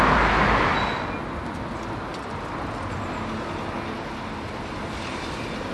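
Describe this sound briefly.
Street traffic noise.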